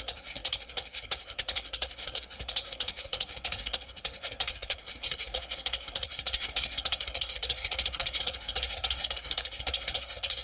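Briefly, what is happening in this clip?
1929 McCormick-Deering tractor's four-cylinder engine idling steadily, with an even, rapid exhaust beat.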